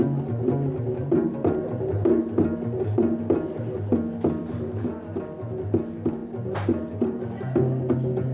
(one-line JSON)
{"title": "Rahba Kedima, Marrakech, Marokko - Gnawa", "date": "2014-02-27 22:40:00", "description": "Gnawa improvisation during a 12h radio peformance at cafe des Epices, Marrakesh\n(Olympus LS5)", "latitude": "31.63", "longitude": "-7.99", "timezone": "Africa/Casablanca"}